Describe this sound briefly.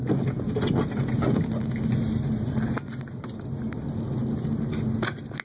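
Cabin noise of a 2012 Subaru WRX driving on snow, a steady low engine and road hum, overlaid with repeated clicks, rubs and knocks from the camera being handled.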